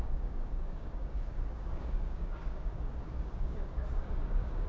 Bösebrücke, Bornholmer Str., Berlin, Deutschland - Bösebrücke Under
A sunny November afternoon.
The large space under the bridge swings in deep blows from the traffic above.
People, dogs, and the sounds of Bornholmerstrasse station fill the place.
If you know the place, you can feel the current lockdown in the way humans use it.
12 November 2020